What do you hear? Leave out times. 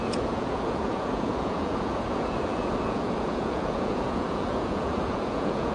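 Steady rushing of a swollen river, its current running high over and around a concrete low-water slab.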